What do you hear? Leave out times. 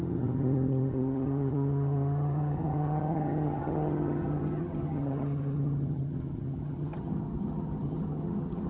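Toyota GR Yaris's 1.6-litre turbocharged three-cylinder engine, with an aftermarket Aulitzky exhaust, heard from inside the cabin under hard acceleration.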